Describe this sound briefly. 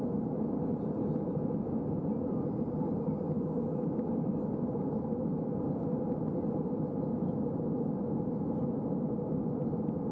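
Steady cabin noise of an Airbus A320-232 in flight, heard from a window seat over the wing: the dull, even roar of its IAE V2500 jet engines and the airflow past the fuselage, with a few faint ticks now and then.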